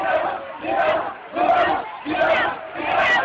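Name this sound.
crowd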